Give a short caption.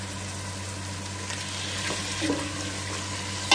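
Raw chicken pieces sizzling in hot oil with onions and garlic in a stainless steel pot.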